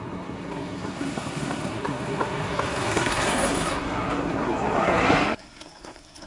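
Road traffic passing close by, engine and tyre noise swelling, with a passing vehicle's rush growing louder near the end. The sound then cuts off abruptly to a faint, quiet outdoor background.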